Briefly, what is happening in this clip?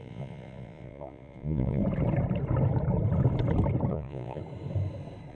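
Scuba diver breathing through a regulator underwater.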